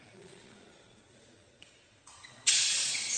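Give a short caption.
Badminton rally.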